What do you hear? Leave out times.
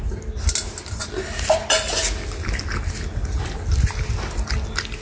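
A steel spoon scraping and clinking against stainless steel bowls as wet cooked food is tipped into a steel dog bowl.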